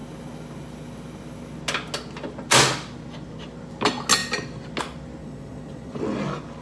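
Kitchen handling clatter: a few clicks, then one sharp knock, then a run of clinks as a metal ladle is lifted out of a glass mixing bowl. A short scrape follows as it goes into the pot.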